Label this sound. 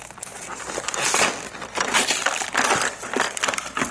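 plastic packaging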